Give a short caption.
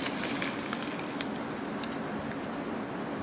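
Small metal spoon scraping and clicking in a bowl of dry powder as gold magnetic sand is stirred in, with the grains rustling.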